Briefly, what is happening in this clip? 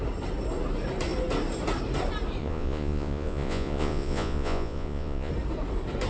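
New York City subway train of stainless-steel cars pulling out along an elevated station platform, running over the steel structure with a steady rumble and many sharp clicks of wheels over rail joints.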